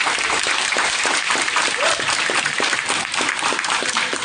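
Audience applauding: many hands clapping together, easing a little near the end.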